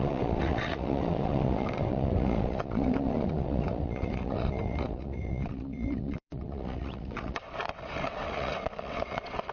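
Loud wind buffeting over the hang glider's wing-mounted camera microphone on the final low glide. About two-thirds of the way through the wind drops, and the glider's basetube wheels roll and rattle over dry ground as it touches down.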